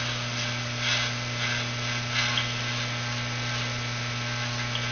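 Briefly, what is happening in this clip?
Corded electric hair clippers running with a steady hum as they trim along the front hairline.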